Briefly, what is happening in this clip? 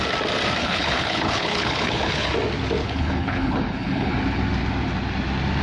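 BOSS truck-bed salt spreader flinging rock salt onto concrete.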